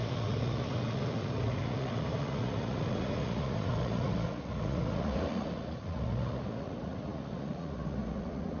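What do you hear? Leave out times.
JCB backhoe loader's diesel engine working under load as it pushes and levels dirt with its front bucket, the engine note dropping and rising a few times.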